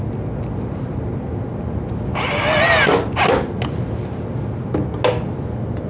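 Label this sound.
drill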